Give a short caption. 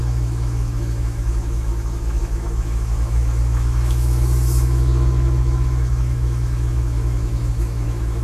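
Low engine and road rumble heard from inside a car driving along a paved road.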